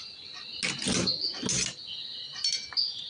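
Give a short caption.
Irregular clicks and metallic clinks of an aluminium heatsink.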